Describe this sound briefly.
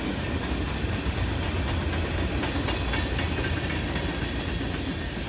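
A train rolling past on the rails, a steady noise of wheels and cars.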